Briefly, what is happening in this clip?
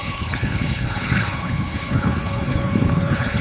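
Radio-controlled model powered glider's motor and propeller whining steadily in flight, with a low rumble underneath.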